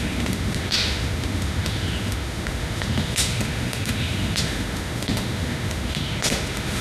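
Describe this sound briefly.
Split cedar campfire crackling.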